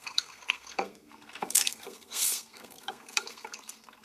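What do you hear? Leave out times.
Close-miked eating: jjapagetti noodles slurped and chewed with wet, sticky smacking mouth sounds, and sauced fried chicken drumsticks bitten into.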